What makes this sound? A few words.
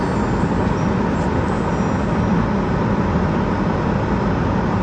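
car window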